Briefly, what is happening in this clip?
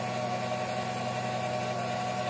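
Motor drive of a filament extruder and spool winder running with a steady whine over a low hum.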